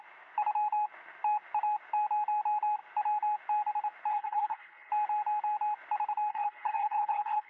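Morse code: a single beep tone keyed on and off rapidly in short and long groups, over a steady hiss like a radio receiver's.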